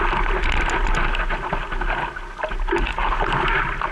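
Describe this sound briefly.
Water rushing and splashing around a surfboard as it rides a wave, with wind rumbling on the board-mounted camera's microphone.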